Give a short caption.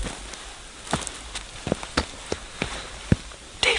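Irregular footsteps and small knocks from people moving about.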